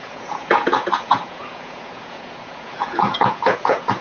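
Light, sharp clicks and taps in two clusters, about five a little under a second in and a quicker run near the end, as small tools are handled at a soldering bench.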